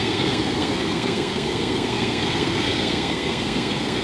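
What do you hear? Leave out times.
Steady outdoor background noise.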